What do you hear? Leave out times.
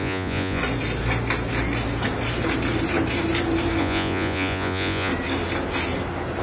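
A Holstein cow being milked by hand: repeated jets of milk squirting into a pail in a steady rhythm, over a low background hum.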